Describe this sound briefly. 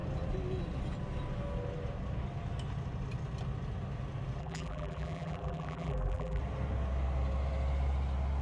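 Diesel truck engine idling steadily.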